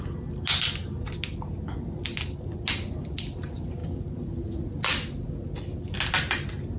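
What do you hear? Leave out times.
King crab leg shell being cracked and snapped apart by hand.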